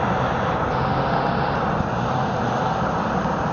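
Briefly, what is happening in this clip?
Shallow river water rushing over rocks, a steady even rush.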